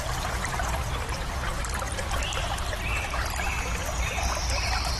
Atkociskes, Lithuania, after the rain
Atkočiškės, Lithuania, 1 July 2017